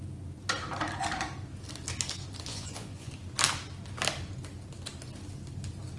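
Crinkling and rustling of a foil LEGO minifigure blind bag and its small paper instruction leaflet being handled and unfolded, with two sharp crackles about three and a half seconds in as the bag is put down on the countertop.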